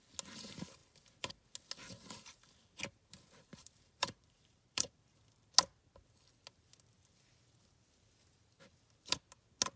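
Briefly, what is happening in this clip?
Cloud cream slime being pressed, poked and stretched by hand: irregular sharp clicks and pops, with longer crackling stretches in between.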